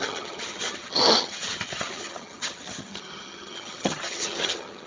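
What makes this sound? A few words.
sniff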